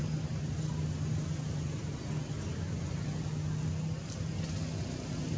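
Steady low hum of an idling motor-vehicle engine, even in level throughout.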